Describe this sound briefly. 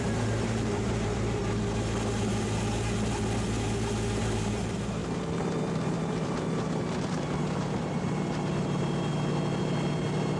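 Universal Hovercraft UH26S engine and caged propeller running steadily under way, heard from aboard the craft.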